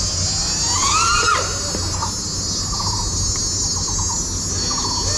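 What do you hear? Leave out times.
A 5-inch FPV quadcopter's brushless motors whine while armed on the ground. The throttle is blipped several times, each a rising and falling whine.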